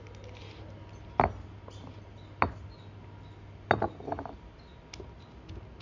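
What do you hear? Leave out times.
Stone roller of a traditional grinding stone (ammikkal) knocking down onto garlic cloves on the stone slab, crushing them.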